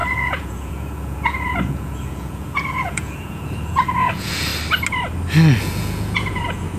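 Wild turkey tom booming: a short puffing hiss about four and a half seconds in, then a deep note that falls in pitch about a second later, the loudest sound. Short high chirping calls recur about once a second over a steady low hum.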